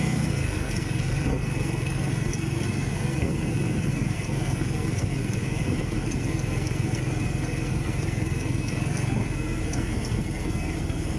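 A motorcycle engine running steadily at idle, a low even rumble, with faint high clicks scattered over it.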